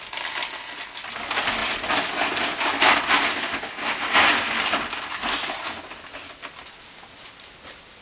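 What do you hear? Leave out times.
Soft rattling and rustling of LECA clay pebbles and a glass pot being handled around an orchid's roots, in irregular bursts.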